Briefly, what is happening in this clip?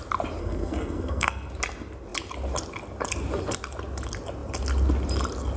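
A person chewing food close to the microphone: a steady run of wet smacking and crunching mouth clicks, over a low rumble that swells and fades.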